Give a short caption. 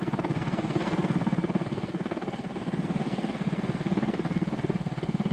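Firefighting helicopter hovering with a slung water bucket, its rotor beating loudly in a fast, even pulse.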